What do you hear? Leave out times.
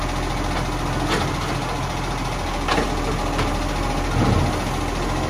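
Iveco side-loader garbage truck running steadily while its automated arm lifts and tips wheelie bins into the hopper.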